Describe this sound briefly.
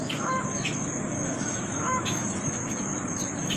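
A few short bird calls over a steady, high-pitched insect drone, with faint rustling and clicks from handling.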